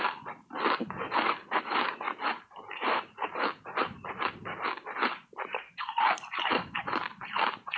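Close crunching of matcha-powder-coated foam ice being chewed, about three or four crunches a second.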